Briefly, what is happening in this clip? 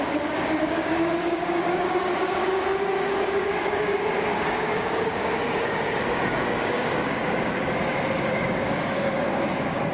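Moscow Metro train pulling out of the station.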